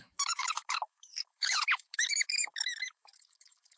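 Fast-forwarded audio: a man's voice sped up into high-pitched, squeaky chipmunk-like chatter in short snatches, thinning to a few faint ticks in the last second.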